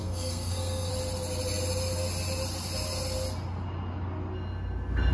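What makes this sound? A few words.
diesel locomotive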